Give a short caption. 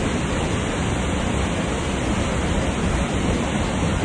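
Waterfall pouring into a pool: a steady, even rush of falling water.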